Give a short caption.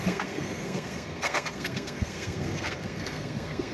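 Steady hum of road traffic, with a few light metal clicks and clinks from hands working on the engine's flywheel housing.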